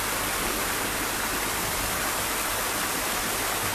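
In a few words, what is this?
hiss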